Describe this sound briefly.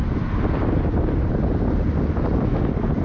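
A vehicle driving along a city street, with loud rough road and engine noise.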